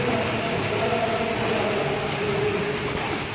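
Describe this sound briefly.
Steady splashing and churning water from a swimmer doing butterfly stroke, echoing in an indoor pool hall.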